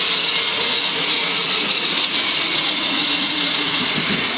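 1960s wind-up spark robot walking on its paddle feet, its spring motor running with a steady whirring hiss. The sparking mechanism, which governs how fast the spring unwinds, is throwing sparks.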